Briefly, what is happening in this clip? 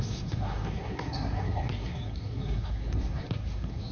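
A volleyball being hit during a rally.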